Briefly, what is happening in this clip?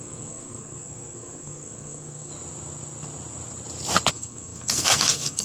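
A steady high-pitched insect drone.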